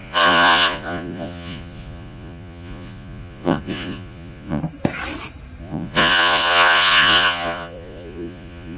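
Kitchen utensils scraping against a pot or jar, in two loud scrapes with several short clinks between them.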